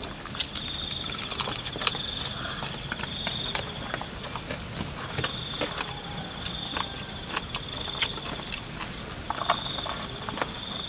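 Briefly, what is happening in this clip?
Insect chorus of crickets or cicadas.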